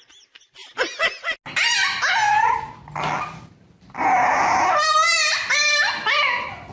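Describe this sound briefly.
French bulldog puppy whining and yipping.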